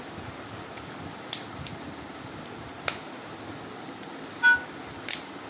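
Light clicks and taps from a keypad mobile phone being handled and wiped clean, over a steady background hum. A brief high-pitched tone near the end is the loudest moment.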